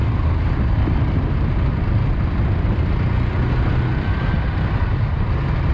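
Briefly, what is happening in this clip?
Predator 420cc single-cylinder engine on an SPS Swamp Runner longtail mud motor, running steadily and loudly.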